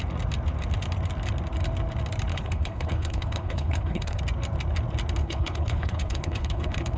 Tempelhofer Feld, Berlin, Deutschland - wind wheel, Almende Kontor
wind wheel build of old bike parts, urban gardening area
(SD702, AT BP4025)